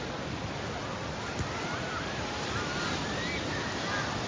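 Surf washing up on a sandy beach: a steady rushing hiss of waves.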